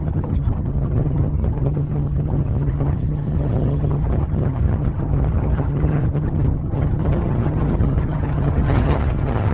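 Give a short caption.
Wind buffeting the microphone of a moving motorcycle: a steady, loud rushing rumble, heaviest in the low end.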